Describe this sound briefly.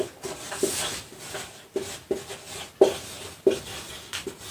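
Marker pen writing on a whiteboard: a faint run of short, irregular strokes and taps as words are written.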